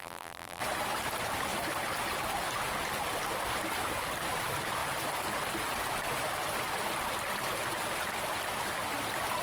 種瓜坑溪, 成功里 Puli Township - Stream sound
Stream
Zoom H2n MS+XY